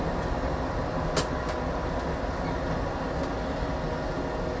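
Tram running along the track, heard from the driver's cab: a steady rumble with a faint whine, and two sharp clicks about a second in.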